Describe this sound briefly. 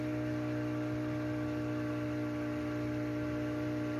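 Towing speedboat's engine running at a steady cruising speed: a loud, constant drone that holds one pitch with no rise or fall.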